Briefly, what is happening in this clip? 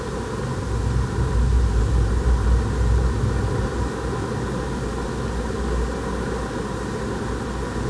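Renault Clio RS 200 heard from inside the cabin at speed on a wet track: a steady low rumble of engine and road that swells louder several times.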